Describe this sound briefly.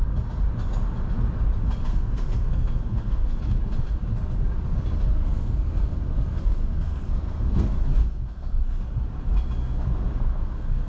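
A small sports car's engine and exhaust running steadily while driving, over a deep rumble of tyres and road.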